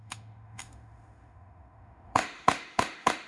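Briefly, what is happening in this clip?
.22 LR Ruger Mark IV pistol firing.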